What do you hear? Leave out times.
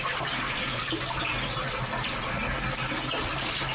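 Tap water running steadily into a metal cooking pot, splashing over the pieces of meat inside.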